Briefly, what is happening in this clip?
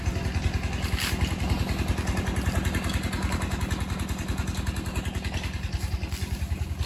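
Tube well's pump engine running steadily with a fast, even beat.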